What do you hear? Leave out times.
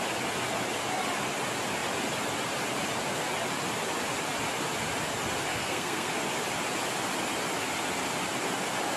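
Small waterfall cascading over rocks: a steady rush of falling water.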